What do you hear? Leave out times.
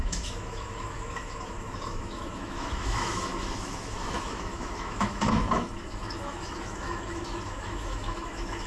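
Steady rush of water running through a Vaillant ecotec boiler's pipework.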